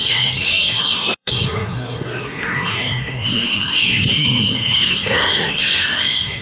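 Several birds chirping and twittering in short, overlapping calls. A single sharp click sounds about four seconds in, and the sound drops out for a moment about one and a half seconds in.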